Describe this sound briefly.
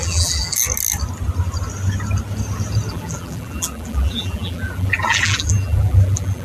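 Water splashing and dripping as a hooked fish is pulled through the surface and lifted out of the canal.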